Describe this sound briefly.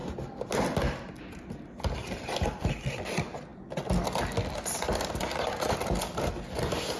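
Cardboard Funko Pop box and its clear plastic insert being handled and opened.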